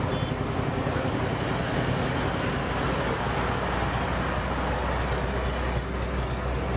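Engine of a vintage flatbed lorry running as it drives slowly past. Its low engine note is strongest about halfway through as it goes by close, then a following truck's engine takes over.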